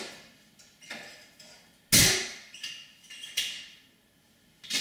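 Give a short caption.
Irregular clanks and knocks of tools and metal parts being handled against a metal computer case, about ten in all.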